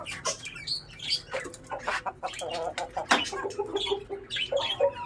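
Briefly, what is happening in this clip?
Aseel chickens clucking in short, repeated calls, with scattered sharp clicks among them.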